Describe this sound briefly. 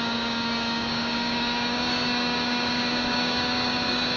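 Electric motor and propeller of a Hubsan Spyhawk RC plane whining steadily in flight, heard from on board, over a steady hiss. The pitch drifts slowly up and down as the throttle changes.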